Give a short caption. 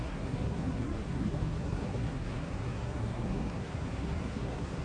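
Steady heavy rain, a dense even hiss, with low rumbles of thunder that swell and fade several times.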